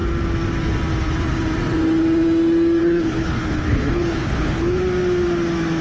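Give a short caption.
Classic racing motorcycle engine at high revs, heard from onboard with wind rushing past. It holds a high, steady pitch with brief dips as the throttle eases and picks up again.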